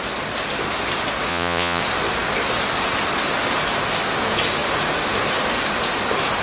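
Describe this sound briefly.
Heavy typhoon rain pouring steadily onto pavement, roofs and cars.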